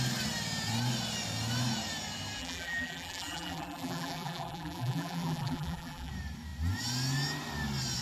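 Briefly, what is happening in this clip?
Engine of a modified Jeep-style off-road 4x4 on oversized tractor-tread tyres, revving up and down again and again as the vehicle crawls over a steep dirt mound, its pitch repeatedly rising and falling.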